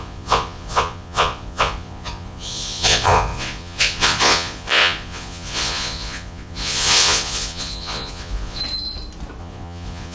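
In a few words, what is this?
knife chopping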